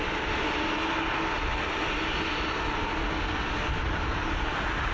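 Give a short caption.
Boeing 777 twin turbofan engines running at taxi power as the airliner turns onto the runway: a steady jet noise with a held low hum.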